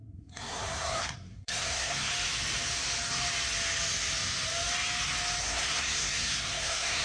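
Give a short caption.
Cordless screwdriver driving a rotary scrub brush against a foam puzzle mat: the motor whines steadily, its pitch dipping and wavering as the brush drags on the mat, over a hiss of bristles scrubbing.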